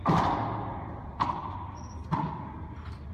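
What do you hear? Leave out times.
Racquetball rally in an enclosed court.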